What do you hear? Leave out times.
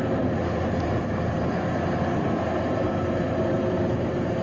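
Kubota rice combine harvester's diesel engine and threshing works running steadily under load as the machine crawls on its tracks through soft, sticky paddy mud: an even drone with several held tones.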